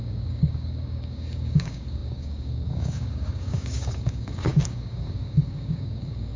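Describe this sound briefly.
Scattered soft knocks and clicks of a laptop and its charger being handled and set down, over a low steady hum.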